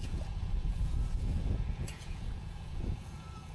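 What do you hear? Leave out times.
Strong wind buffeting the microphone in gusts, a loud low rumble, with a few sharp clicks scattered through it.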